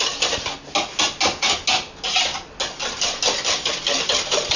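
A wire whisk beating eggs, sugar and salt in a bowl for cake batter: quick, rhythmic clicks and scrapes of the whisk against the bowl, about four or five strokes a second, with a couple of brief pauses.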